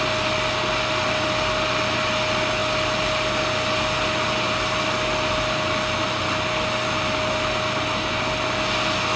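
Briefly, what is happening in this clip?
Gas torch flame hissing steadily into a clay melting dish as it melts karat gold scrap together with inquarting silver, with a steady tone running through the hiss.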